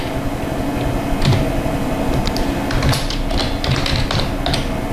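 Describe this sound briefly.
Computer keyboard typing: an irregular run of quick keystroke clicks as a line of text is typed.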